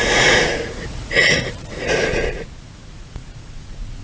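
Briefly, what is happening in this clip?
A person breathing heavily and unevenly.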